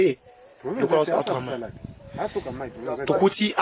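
People talking, with short pauses between phrases.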